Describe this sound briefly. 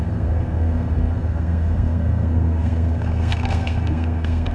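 A steady low hum.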